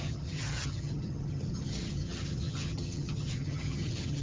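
Soft rubbing and rustling of a sewn cloth pad being handled and smoothed between the fingers, over a steady low hum.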